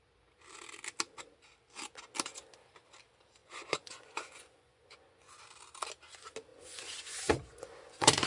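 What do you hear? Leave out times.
Small scissors snipping through black cardstock in short, separate cuts with pauses between, trimming the scored flaps off the ends of a box tray.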